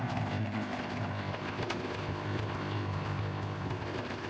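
Sustained high-voltage power arc at a substation: a loud, steady, deep electrical buzz with dense crackling and sizzling, holding on without a break.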